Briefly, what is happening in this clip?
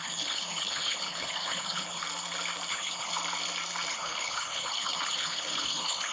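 Heavy rain falling steadily, with a low steady hum underneath.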